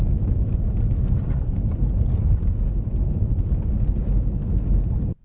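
Road noise heard inside the cab of a first-generation Toyota Sequoia driving on a gravel road: a steady low rumble of tyres and drivetrain, with small stones ticking against the body. It cuts off suddenly near the end.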